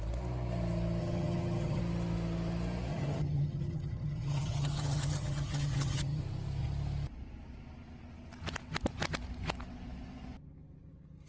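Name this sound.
car crushing objects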